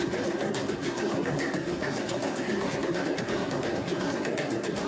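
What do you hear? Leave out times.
Deutz RV6M 536 six-cylinder slow-speed marine diesel running steadily, heard close up in its engine room: a loud, even drone with a fast, regular clatter over it.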